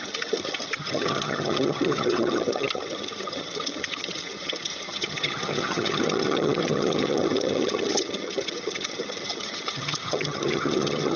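Underwater reef ambience: a wash of moving water that swells about halfway through, with scattered sharp clicks and crackles.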